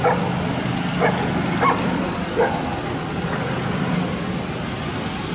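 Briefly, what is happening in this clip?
A pack of street dogs barking in short, scattered barks at a leashed police dog, over a steady hum of street traffic.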